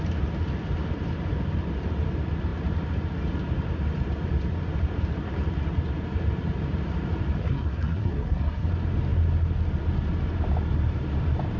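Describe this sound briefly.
Embraer EMB-120 Brasilia's twin turboprop engines and propellers droning steadily while the aircraft taxis, heard from inside the cabin.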